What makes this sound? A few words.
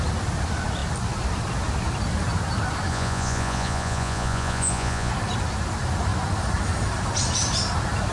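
ambient noise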